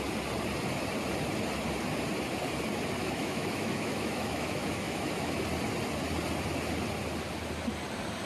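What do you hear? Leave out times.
Shallow rocky stream rushing steadily over stones.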